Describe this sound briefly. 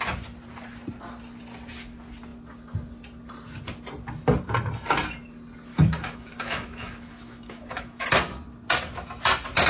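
A cloth pressing and rubbing a flatbread on a flat metal griddle: irregular rustling and scraping strokes over a faint steady low hum.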